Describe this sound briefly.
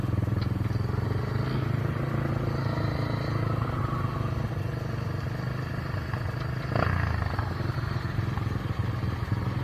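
ATV engine running steadily as the quad rides along a dirt trail, heard from on board the machine.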